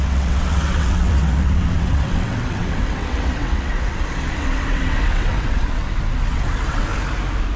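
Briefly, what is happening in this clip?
City street traffic: cars and heavier vehicles running and passing, with a steady rumble.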